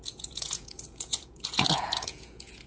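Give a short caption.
Plastic snack wrapper crinkling and tearing as it is handled and opened.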